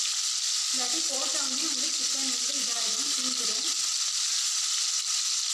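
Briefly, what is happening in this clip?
Marinated chicken pieces sizzling steadily as they shallow-fry in hot groundnut oil in a kadai.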